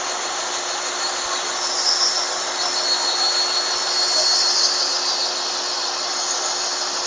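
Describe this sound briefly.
Cordless DeWalt drill running on slow speed, turning the oil pump of a Ford 200 cu in inline-six through a priming shaft in the distributor hole to prime the oiling system.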